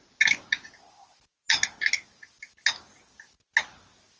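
Small metal wrench clicking against the locking nut on a motorcycle tire's valve stem as the nut is tightened back against a TPMS sensor. It makes a string of sharp, uneven clicks that stops about four seconds in.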